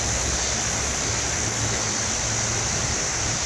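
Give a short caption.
Steady high-pitched chorus of cicadas over the broad rushing of a mountain stream, with a low hum that swells and fades now and then.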